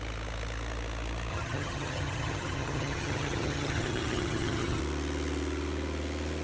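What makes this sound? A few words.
tractor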